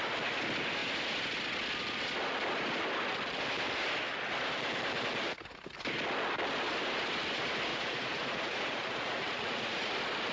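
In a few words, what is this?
machine gun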